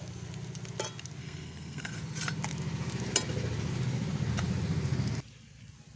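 Rui fish steaks frying in hot oil in a kadai, sizzling with scattered sharp crackles and the scrape of a metal spatula moving the pieces, over a steady low hum. The sound cuts off abruptly near the end.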